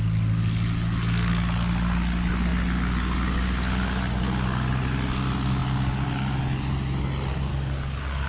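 An unseen engine running steadily with a low, even drone and a hiss above it.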